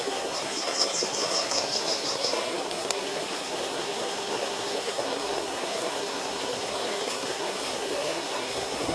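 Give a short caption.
A steady outdoor rushing noise.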